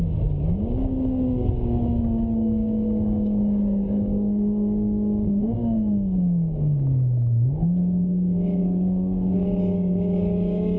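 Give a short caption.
Honda S2000's four-cylinder engine through a Mugen exhaust, heard from inside the cabin, running hard at high revs on a track.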